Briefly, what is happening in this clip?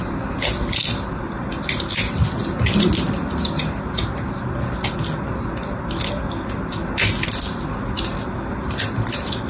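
A small blade cutting and shaving into a dry, crumbly soap block, making many quick, crisp, irregular crackling clicks as pieces break off.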